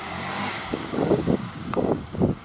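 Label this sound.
motorcycle engine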